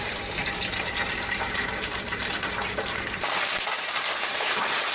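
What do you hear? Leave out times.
Cooking in a nonstick frying pan.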